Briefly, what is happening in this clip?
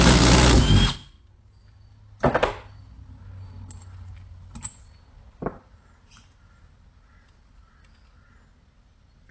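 Cordless power driver with a socket running in two bursts.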